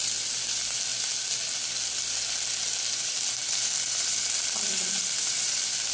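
Sliced onion rings frying in hot olive oil in a saucepan: a steady sizzle, with the onions still pale at the start of caramelizing.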